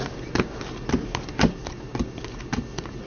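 2020 Topps Finest chromium-stock baseball cards being flipped one at a time through a hand-held stack, giving about a dozen soft, irregular clicks.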